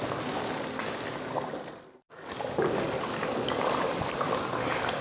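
Wooden spoon stirring thick, simmering kadhi in a metal pot: liquid sloshing and swirling, with a few light taps. The sound cuts out for a moment about two seconds in.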